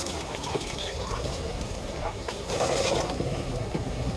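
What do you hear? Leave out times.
Water pouring and splashing at a waterhole as elephants drink, over a steady outdoor hiss and a faint steady hum.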